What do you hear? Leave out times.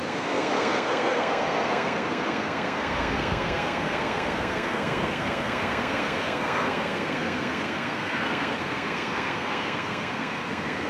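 Twin-engine widebody jet airliner landing.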